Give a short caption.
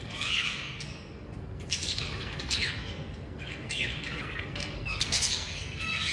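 Pet parakeet calling: a run of short chirps and squawks with rising and falling pitch.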